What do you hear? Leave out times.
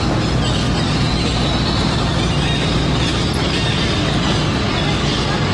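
Steady outdoor background noise, mostly a low rumble.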